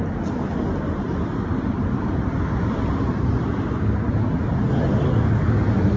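Steady low rumble of street traffic, growing slightly louder, with wind buffeting the phone's microphone.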